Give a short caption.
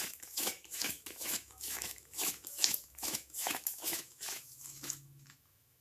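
Hands squeezing, stretching and poking a large lump of glossy slime.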